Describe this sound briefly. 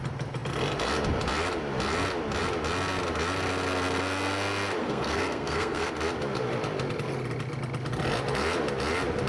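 Yamaha Champ RS scooter's two-stroke engine idling.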